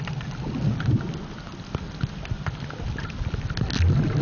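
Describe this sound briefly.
Underwater ambience through a submerged camera.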